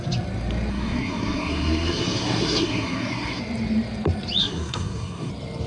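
Rear-loader garbage truck's engine revving up, rising in pitch for about two and a half seconds and then cutting off about two and a half seconds in. A single sharp knock comes about four seconds in, with a few short bird chirps after it.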